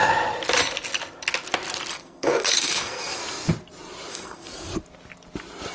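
Thin metal PCI slot covers clinking against each other as they are handled and set down, in a string of short sharp clicks with a cluster of clinks about two and a half seconds in.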